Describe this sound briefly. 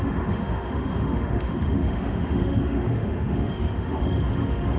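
Running noise of an electric train heard from inside, at the front of the train: a steady low rumble with a faint high tone that comes and goes.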